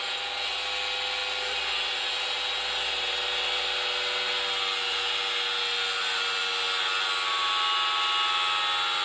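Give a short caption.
Makita XAG12 36-volt (2×18 V) brushless cordless 7-inch angle grinder with an abrasive cut-off wheel cutting through a steel Y-post: a steady motor whine over the harsh grinding of the wheel in the steel. The pitch sags and recovers as the load changes.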